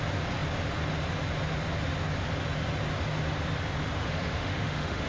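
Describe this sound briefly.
Steady cockpit noise of a Beechcraft Premier 1A twin-turbofan business jet on final approach: engine and airflow sound, an even low drone that does not change.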